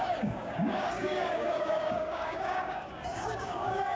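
Large crowd of football fans chanting and shouting together in celebration, many voices over a steady held note.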